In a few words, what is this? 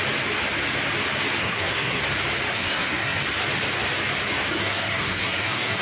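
background noise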